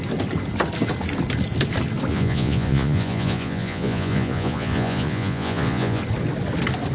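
Water sloshing and splashing around a crowd of outrigger fishing canoes, with many small knocks and clicks from the boats and gear.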